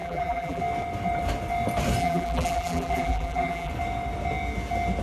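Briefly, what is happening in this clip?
A Japanese level-crossing alarm rings a steady tone while the Fujikyu Fuji Tozan Densha electric train rolls slowly past, its wheels clacking over the rail joints above a low rumble.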